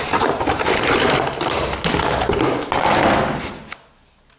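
Unboxing handling noise from a cardboard box holding an 800 W trim router and its metal accessories: cardboard rustling with irregular taps and knocks as the parts are lifted out. The noise fades and stops abruptly about four seconds in.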